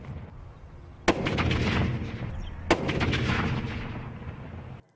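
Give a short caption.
Three shots from a Ruger American Ranch bolt-action rifle in .450 Bushmaster firing 300 grain HSM bear loads.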